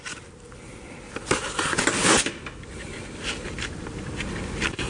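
Small handling sounds: a light click, then a short crackling rustle about two seconds in, and a few faint ticks over quiet room tone.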